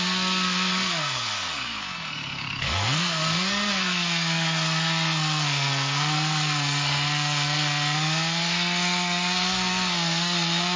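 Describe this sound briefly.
Petrol chainsaw at full throttle cutting into a mahogany trunk, its engine pitch sagging and recovering under the load of the cut.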